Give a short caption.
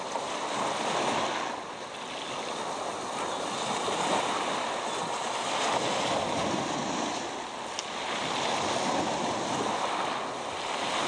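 Sea waves breaking on a pebble beach.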